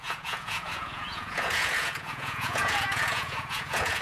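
TVS XL 100 BS6 moped being kick-started: the kick mechanism and single-cylinder engine turn over but the engine does not catch. It is a no-start fault, and the dry spark plug suggests that fuel may not be reaching the cylinder.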